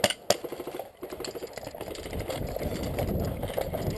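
A few sharp airsoft pistol shots in the first half-second, then a steady low rumble with fast rattling for the rest.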